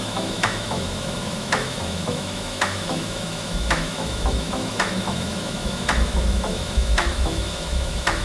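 A clock ticking steadily, about once a second, over a faint, uneven low rumble.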